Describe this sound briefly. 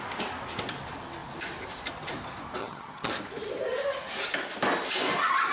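Irregular metallic clinks and clicks of a wrench turning the bolt that holds the clutch onto a Tecumseh engine's shaft.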